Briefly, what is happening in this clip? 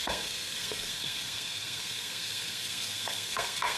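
Chef's knife chopping kimchi on a wooden cutting board: scattered knocks.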